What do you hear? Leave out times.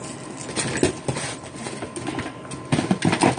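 Ferrets' paws scrabbling through snow and on a plastic kiddie pool: an irregular patter of scuffs and light knocks against the plastic and the bowls.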